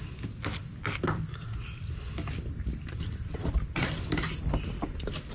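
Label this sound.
clicks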